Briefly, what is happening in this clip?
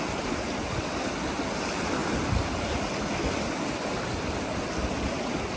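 River water flowing steadily, an even rushing noise.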